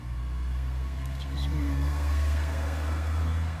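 A low rumble that swells to a peak about two and a half seconds in and eases off near the end.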